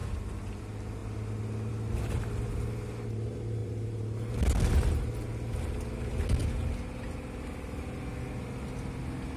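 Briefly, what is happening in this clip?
Isuzu FVR truck's six-cylinder diesel engine heard from inside the cab while driving under load.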